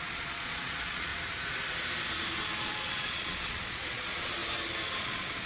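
Steady hiss and hum of running machinery, with two sharp clicks near the end.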